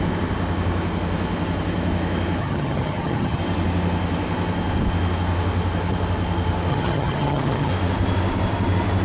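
Diesel-hauled freight train rolling past, with a steady low engine drone over the continuous rolling noise of the train.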